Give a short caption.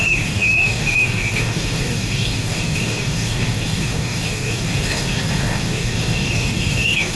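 Outdoor ambience: birds chirping in short, wavering calls over a steady low rumble.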